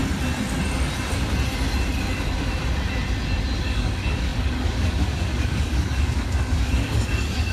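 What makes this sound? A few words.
freight train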